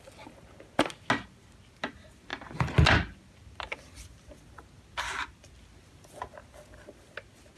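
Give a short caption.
Handling noises as gloved hands unplug cables from a Drobo Mini storage enclosure and turn it over onto a wooden desk: scattered clicks, rustles and knocks.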